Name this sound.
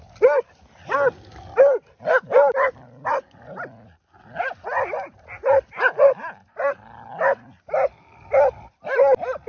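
dog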